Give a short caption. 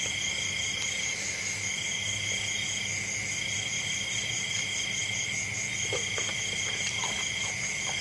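Night chorus of insects and frogs: a steady high-pitched trill.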